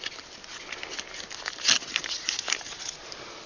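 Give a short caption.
Plastic bread bag crinkling and rustling as hamburger buns are handled.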